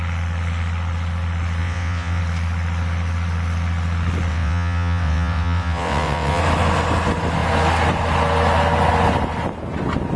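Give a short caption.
Farm tractor's diesel engine running steadily as it works a field, a constant low drone.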